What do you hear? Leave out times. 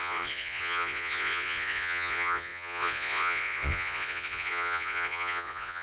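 A chorus of many frogs croaking together, their fast, pulsed calls overlapping without a break.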